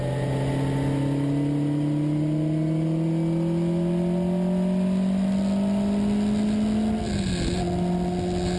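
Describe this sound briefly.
Lola Mk1 sports racer's engine heard from its open cockpit.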